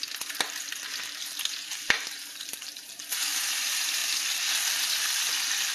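Bacon frying in a nonstick skillet: crackling and spitting with a couple of sharp clicks, then about three seconds in the sizzle jumps louder and stays steady as the strips are turned over with a fork.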